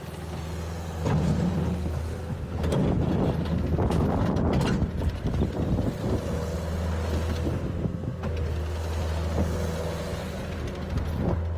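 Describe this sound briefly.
Caterpillar 277C compact track loader's diesel engine running steadily, with a steady whine over it and a few short beeps from a backup alarm.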